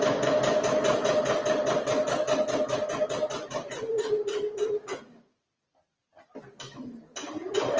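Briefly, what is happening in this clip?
Electric sewing machine stitching a seam through two layers of cotton fabric, the motor running fast with rapid needle strokes.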